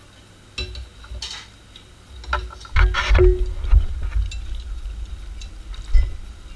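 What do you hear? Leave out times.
Chopsticks and metal spoons clinking and scraping against ceramic bowls and glasses on a wooden table as people eat.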